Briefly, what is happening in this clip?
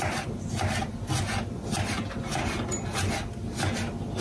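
Kitchen knife dicing a cucumber on a plastic cutting board.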